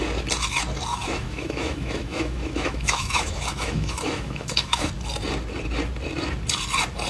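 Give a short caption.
Freezer frost being bitten and crunched, with a metal spoon scraping and scooping the frost from a glass dish; a dense, continuous run of small crunches.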